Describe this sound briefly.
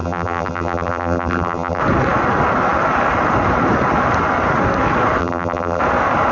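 Wind buffeting the microphone and tyre rumble from a Cyrusher XF800 fat-tyre e-bike riding steadily along.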